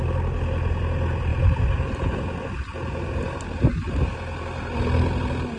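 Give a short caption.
JCB 3DX backhoe loader's diesel engine running steadily while the machine works soil.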